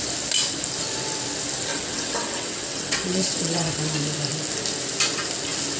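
Chopped onions frying in hot oil in a steel pan: a steady sizzle, with a spoon stirring and a sharp clink about half a second in.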